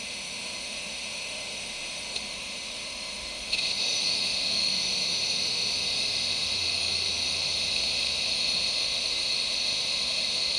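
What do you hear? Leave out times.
Seagate ST9144A 2.5-inch hard drive seeking continuously, its heads moving rapidly back and forth in a steady hissing buzz.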